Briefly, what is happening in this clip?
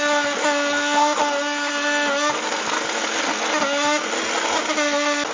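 Immersion (stick) blender running in a saucepan of thick lemon curd, blending it smooth.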